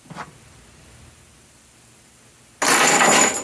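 Metal lamp chain clinking: a small click of a link against the lamp's top ring, then, about three seconds in, a loud jangling rattle of links as the chain is lifted and drawn taut under the weight of the lamp, with one last clink.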